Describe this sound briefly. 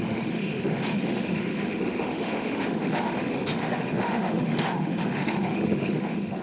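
Railway wagon rolling along the track: a steady low running noise with a few sharp clicks from the wheels on the rails.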